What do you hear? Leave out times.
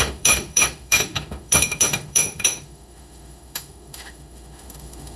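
Metal spoon stirring briskly in a small glass bowl of sauce.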